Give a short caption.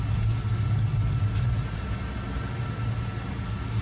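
Cabin noise inside a McDonnell Douglas MD-88 taxiing onto the runway before takeoff: a steady low rumble from the rolling airliner with a thin, steady whine from its rear-mounted Pratt & Whitney JT8D engines at taxi power.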